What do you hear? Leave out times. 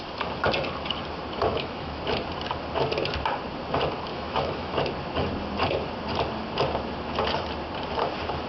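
Irregular small metallic clicks and scrapes of a hand Allen driver backing out the two screws that fasten the motor to the aluminium body of an oil burner, and of the loosened parts being handled.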